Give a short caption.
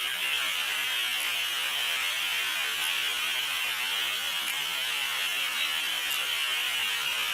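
Steady faint hiss from the nest camera's microphone, slowed to quarter speed.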